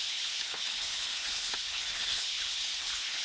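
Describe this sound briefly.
Squid rings frying in hot oil on a metal baking tray over a wood fire, stirred with a spatula.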